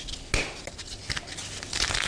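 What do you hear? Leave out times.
Reformed gym chalk being crushed and crumbled in gloved hands: continuous dry crunching and crumbling with many sharp little snaps as the chunks break down into powder.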